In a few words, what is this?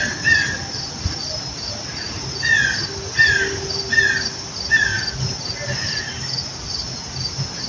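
insect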